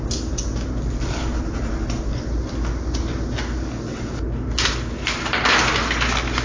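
A large flat cardboard furniture box being handled and opened: scattered knocks and scrapes of cardboard, then paper rustling from about four and a half seconds in as the instruction sheets are pulled out. A steady low hum runs underneath.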